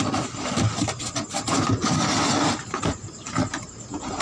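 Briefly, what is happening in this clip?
Cardboard and paper being handled: rustling, scraping and light taps as a paper mock-up power supply is set into a cardboard box.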